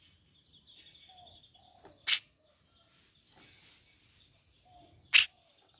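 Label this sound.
bulbul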